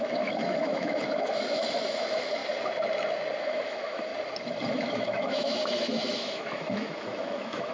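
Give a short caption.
A scuba diver breathing through a regulator underwater.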